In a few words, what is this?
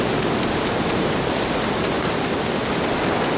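wind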